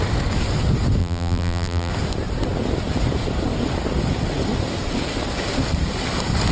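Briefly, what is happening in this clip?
Wind rushing over the microphone of a camera moving down a ski slope, mixed with the hiss of sliding on snow.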